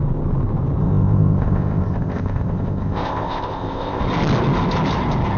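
Car driving noise picked up by a dashcam microphone: a steady, loud rumble of engine and road, joined about two and a half seconds in by a brighter rushing noise.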